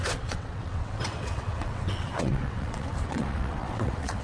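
Central locking of a 2010 Lexus RX350 being worked from the door-panel switch: a few small clicks, then two louder thunks of the door lock actuators about a second apart, over a steady low rumble.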